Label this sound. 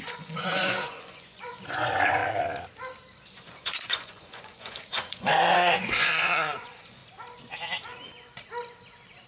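farm animal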